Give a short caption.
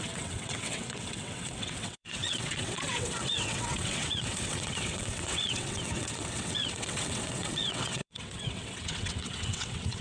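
Small fire of dry grass and sticks crackling, with many short sharp clicks and pops.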